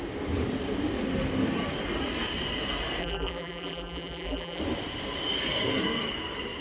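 DSB IC3-family intercity train pulling out along the platform: a low wheel rumble, with a thin high-pitched wheel squeal from about two seconds in until about six seconds. It fades toward the end as the last car moves away.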